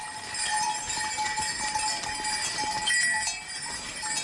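Neck bells on a line of passing trail horses jangling unevenly, many small clinks overlapping.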